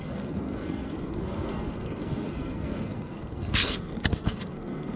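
Mongoose mountain bike rolling on paved road, its tyres and frame giving a steady low rumble, with a brief hiss and a few sharp clacks a little before 4 s as it runs onto a strip of paving bricks.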